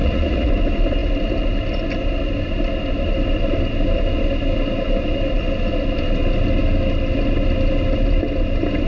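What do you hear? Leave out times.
ATV engine running steadily as the quad rides along a bumpy dirt trail.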